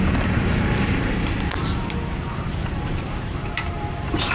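A few sharp, separate clicks, one about two seconds in and a couple more near the end, over a faint low hum.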